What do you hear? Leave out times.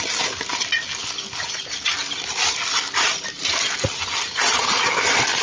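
Plastic-gloved hands kneading mashed breadfruit dough with crispy-fry flour in a stainless steel bowl: an irregular run of squishing, glove crinkling and scraping, with short knocks of the dough against the metal bowl.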